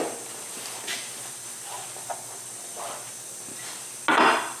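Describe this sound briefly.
Sharp knocks of tools being set down on a wooden workbench and against a hardwood cocobolo board.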